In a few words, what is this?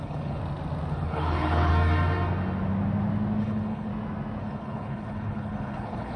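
car engines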